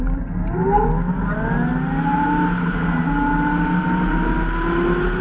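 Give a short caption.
Zero SR electric motorcycle pulling away and accelerating.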